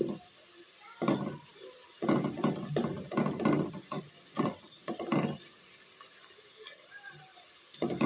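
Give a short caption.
Spatula stirring chopped onion with ginger-garlic paste in hot ghee in a pot.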